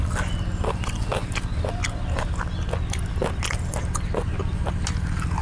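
Close-miked biting and chewing of crunchy raw vegetables: a run of sharp, irregular crunching clicks, with the handling of fresh leafy greens. A steady low hum runs underneath.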